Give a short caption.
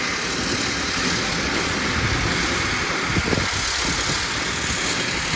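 A vehicle engine running steadily, with wind gusting on the microphone.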